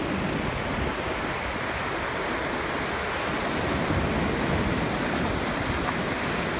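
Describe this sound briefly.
Sea surf breaking and washing up a sandy beach in a steady rush, with wind rumbling on the microphone.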